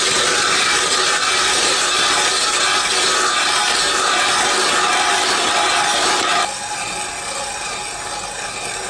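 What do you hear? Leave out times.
Hand ice auger boring a hole through reservoir ice.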